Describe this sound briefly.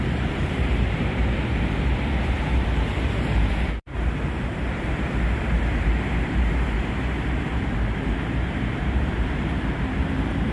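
Steady road-traffic noise from the busy roads and elevated highway alongside the river, heavy in the low end.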